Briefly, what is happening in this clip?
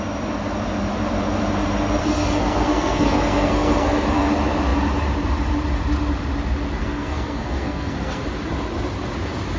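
A diesel-hauled freight train approaches and passes.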